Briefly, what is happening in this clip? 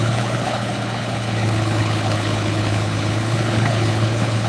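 Diesel engine of a Case backhoe loader running under work.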